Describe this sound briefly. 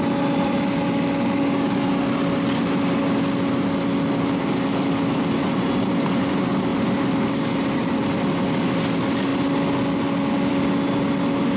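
Fire engine's engine and pump running steadily at one constant pitch while supplying a hose line, with an even rushing hiss of water spray underneath.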